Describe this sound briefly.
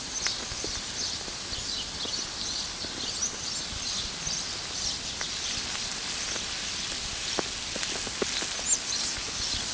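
Water heating in a metal camping mug over a small stove.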